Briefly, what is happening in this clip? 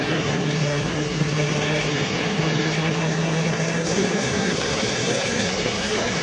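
An Intercity train behind a PKP EP09 electric locomotive rolls past close by: a loud, steady rush of wheels and coaches.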